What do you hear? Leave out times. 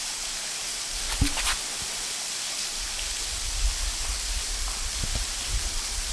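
Steady hiss of falling water splashing onto rocks, over an uneven low rumble.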